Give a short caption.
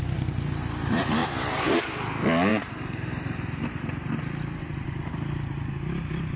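Motorbike engine revving up and down over and over, its pitch rising and falling in repeated sweeps.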